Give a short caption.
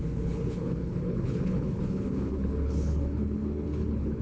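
LiAZ-5293.60 diesel city bus heard from inside while driving: steady engine drone and road rumble.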